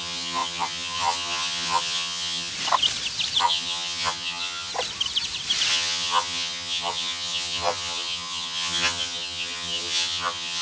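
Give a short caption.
A chicken clucking.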